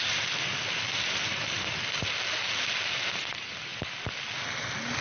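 Marinated chicken pieces sizzling on a hot stone slab over an open wood fire: a steady hiss with a handful of sharp pops.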